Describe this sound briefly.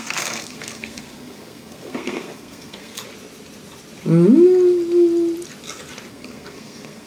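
Crunching bites and chewing of a crisp toasted cheese sandwich.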